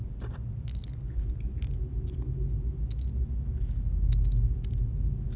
Sound effects > Objects / House appliances
item drop matchsticks individually on cold floor
Dropping used matchsticks individually on a cold floor. Recorded with Zoom H2.